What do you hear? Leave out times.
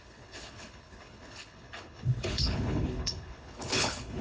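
Hot stainless steel wok with oil being swirled on a gas stove.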